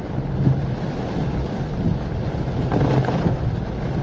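Heavy rain falling on a Toyota Fortuner 2.8 with the steady low hum of its diesel engine and wet-road tyre noise, heard from inside the cabin. A brief louder swell comes about three seconds in.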